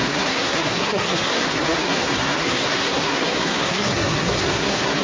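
A steady, even rushing noise, like running water.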